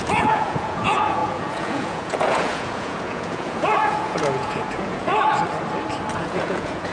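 Five short, loud calls spread over about five seconds, each a brief sharp cry, over a steady murmur of crowd chatter.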